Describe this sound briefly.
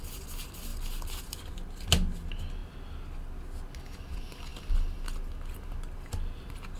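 Baseball trading cards being flipped through by hand, one card sliding off the stack after another in a quick, continuous run of soft scrapes and clicks, with a few louder clicks now and then.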